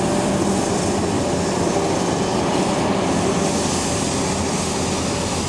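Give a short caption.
Compact street sweeper running, its engine humming steadily while its rotating side brushes scrub the paving stones.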